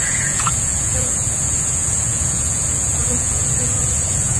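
A chorus of insects buzzing steadily at a high pitch over a low rumble, with one short chirp about half a second in.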